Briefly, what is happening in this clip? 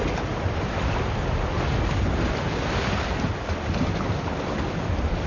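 Ocean waves splashing onto a shore.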